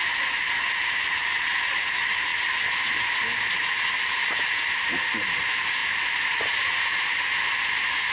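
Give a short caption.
Steady, unbroken drone of an insect chorus in the forest, holding the same high pitch bands throughout.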